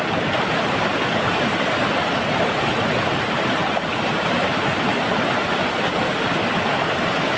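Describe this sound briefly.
Steady rushing of a muddy river running high and fast over rocks after rain, a loud, even noise that does not change.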